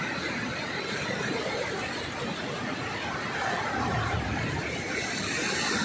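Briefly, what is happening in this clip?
Sea waves breaking and washing up the shore, a rushing noise that swells and eases several times.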